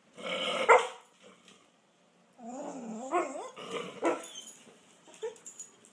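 Grey pit bull-type dog vocalising: a bark about half a second in, then a wavering, rising-and-falling grumble and another bark, followed by light clicks and scuffles near the end.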